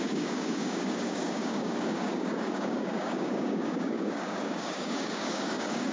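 Steady rush of wind on the microphone mixed with surf breaking on the beach. It cuts off suddenly near the end.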